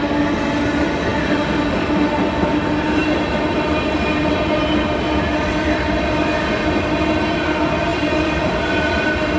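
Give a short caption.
SBB electric passenger train at a platform, giving off a steady electric hum with several high whining tones.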